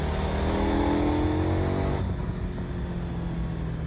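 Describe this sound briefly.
KTM 1290 Super Adventure S's 1301 cc V-twin engine pulling hard from onboard, rising in pitch through the revs several times and dropping back abruptly at each gear change.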